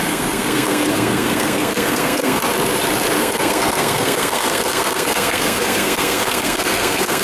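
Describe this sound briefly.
Hornby OO gauge Black Five model locomotive and its wagons running around the layout: a steady motor whirr with a quick run of small clicks from wheels crossing the rail joints.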